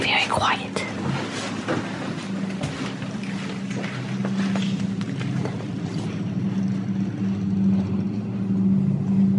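Inflatable vinyl pool float rustling and crinkling as it is handled, with whispering, over a steady low hum.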